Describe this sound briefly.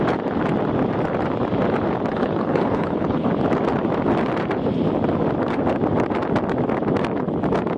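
Wind rushing over the microphone of a camera riding along on a moving bicycle, a steady noise with many small clicks and rattles from the bike running over rough tarmac.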